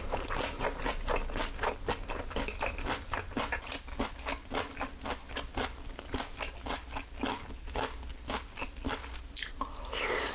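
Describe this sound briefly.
A person chewing a mouthful of rice mixed with crunchy julienned radish salad (musaengchae), fast wet crunching close to a clip-on microphone.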